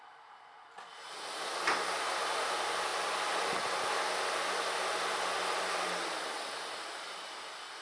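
Evaporator fan starting up about a second in, its rush of air swelling and blowing the fabric defrost damper open with a sharp flap. The fan then runs on with a steady rush of air and a low motor hum, easing off somewhat near the end.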